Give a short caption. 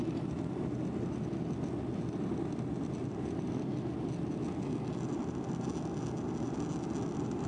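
Steady rumble and hiss inside the cabin of a Boeing 757-300 taxiing with its engines at idle, heard from a window seat over the wing.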